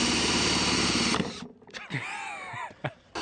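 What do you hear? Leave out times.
A cordless drill boring through a hard plastic ATV panel.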